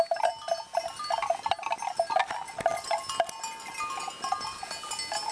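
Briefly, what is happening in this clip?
Bells worn by a herd of cattle clanking irregularly as the animals walk, many bells ringing over one another at different pitches.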